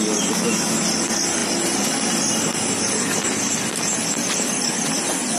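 Steady high-pitched chorus of insects trilling from the grass, with a few faint clicks.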